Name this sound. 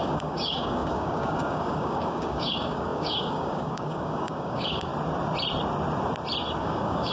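bird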